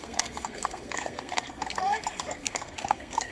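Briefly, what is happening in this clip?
Horses' hooves clip-clopping at a walk on an asphalt road: several horses passing, a quick, irregular run of sharp knocks, with crowd voices behind.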